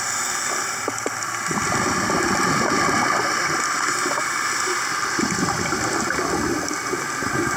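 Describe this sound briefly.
Underwater sound recorded near a scuba diver.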